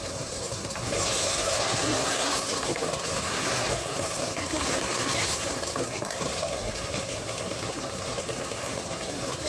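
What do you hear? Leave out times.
Chicken korma gravy sizzling in a clay matka as it is stirred with a spatula, with repeated knocks and scrapes of the spatula against the clay pot.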